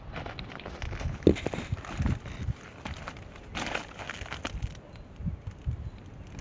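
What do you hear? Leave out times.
Irregular rustling and crinkling of soybean plants brushed and plucked by hand while walking through the rows, with a paper sample bag crinkling, and scattered small snaps and clicks.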